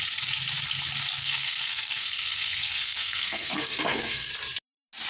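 Halved green chillies sizzling in hot oil in a metal kadai, a steady high hiss. About three and a half seconds in, a metal lid is set on the pan with a brief scrape, and the sound cuts out for a moment near the end.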